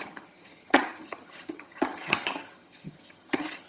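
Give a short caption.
Nina Ottosson Dog Casino puzzle toy clattering and knocking irregularly as a standard poodle puppy works at its pieces.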